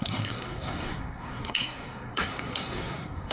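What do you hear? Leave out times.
Hand ratchet clicking.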